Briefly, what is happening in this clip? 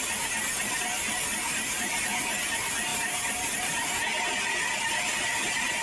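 Sawmill band saw ripping a log lengthwise: the blade running through the wood with a steady, high hissing whine.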